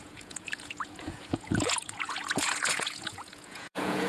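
Scattered small splashes and drips of water from a netted kokanee salmon and the wet landing net at the lake surface, a few sharp ones standing out midway.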